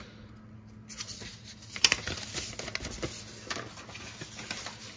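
A folded paper instruction leaflet being handled and opened out, crinkling and rustling with small crackles, the sharpest about two seconds in.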